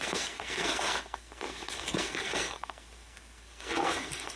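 Fabric makeup bags and a travel case being handled and zipped, irregular rasping zipper and rustling sounds with a short quieter pause a little past the middle.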